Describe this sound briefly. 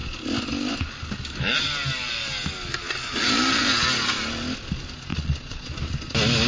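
2014 KTM 250 XC-W two-stroke dirt bike engine revving up and down with the throttle on a rough off-road track, with a couple of sharp knocks from the bike.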